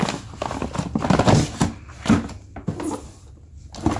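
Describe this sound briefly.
Firework packaging being handled: cardboard and plastic rustling and crinkling.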